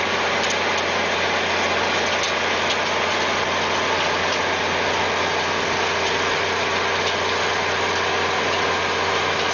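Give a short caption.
Engine running steadily at constant speed, with a few light clicks over it.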